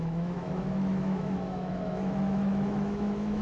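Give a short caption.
Renault F4R 2.0-litre four-cylinder engine of a track-prepared Twingo RS, breathing through a decat exhaust, running hard at high revs, heard from inside the cabin over tyre and wind noise.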